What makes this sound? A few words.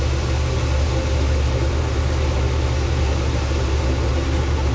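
water pump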